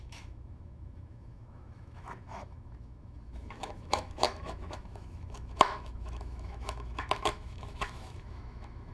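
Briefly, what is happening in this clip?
Handling noise of a carbon fiber tube being worked off a metal mandrel by hand.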